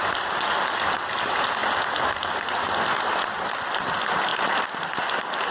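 Audience applauding: a dense patter of many hands, with one nearby pair of hands clapping sharply and evenly about three times a second.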